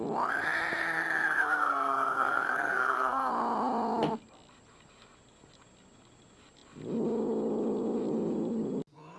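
White Scottish Fold cat yowling: one long drawn-out call of about four seconds that rises and then wavers. After a pause comes a rougher, noisier sound of about two seconds. Near the end there are a few short rising calls.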